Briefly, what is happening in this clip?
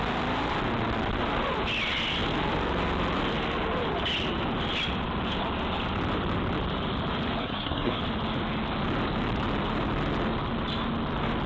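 Go-kart engine running hard through a lap of an indoor track, recorded by a camera riding on the kart: loud, steady and rough, with no clear pitch.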